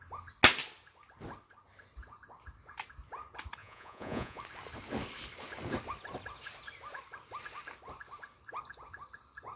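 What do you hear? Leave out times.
Air rifle fired several times at an iguana in a palm.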